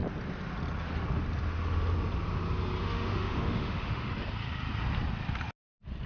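Wind rushing over a handheld action camera's microphone while riding a bicycle on a highway, mixed with the rumble of road traffic. The sound drops out completely for a moment near the end.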